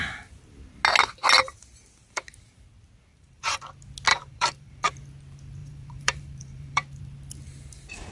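Metal camp cook pot and lid: two sharp clanks about a second in as the lid comes off and is set down, then lighter clinks of a metal spoon against the pot while stirring soup, with a few faint scattered ticks.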